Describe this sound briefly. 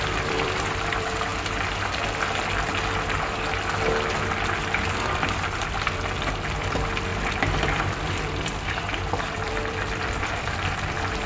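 Coconut-milk broth with smoked catfish simmering in an uncovered pan, bubbling steadily.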